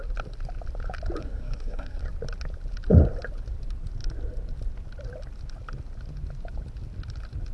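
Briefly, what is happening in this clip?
Underwater water noise picked up by a submerged camera.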